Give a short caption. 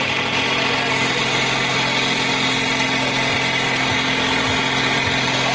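International farm tractor's diesel engine running at a steady speed under load as it slowly pulls the brake sled, with no revving or change in pitch.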